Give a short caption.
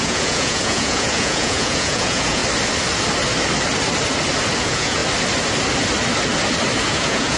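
Waterfall cascading down a rocky mountainside: a steady rush of falling water.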